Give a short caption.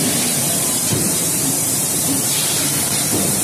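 Hot-forging line machinery running.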